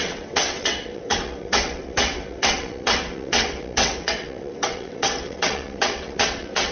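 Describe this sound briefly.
Ball-peen hammer striking down on the red-hot end of a bar clamped upright in a vise, upsetting the hot metal.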